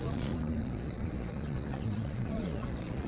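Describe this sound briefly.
Insects, crickets by their sound, trilling in one steady, high, unbroken tone, faint, with scattered soft ticks over a low background hum.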